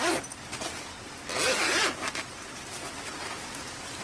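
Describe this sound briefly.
Zipper of the drone's carrying bag being pulled open in two short pulls.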